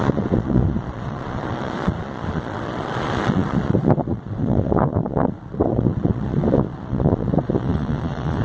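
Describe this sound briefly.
Wind buffeting the microphone in uneven gusts, over ocean surf washing against a rocky shore.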